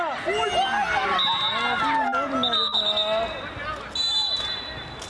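Loud shouting from people at the side of a youth football pitch, with long drawn-out yells rising and falling in pitch, loudest at the start. A thin high whistle-like tone sounds three times in the second half over quieter voices.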